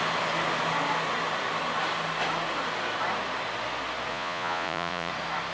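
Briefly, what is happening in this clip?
Two-car JR West KiHa 120 diesel railcar pulling away from a platform: steady engine drone with low tones, growing louder with wheel and rail noise as the cars pass close by. It fades as the train draws away.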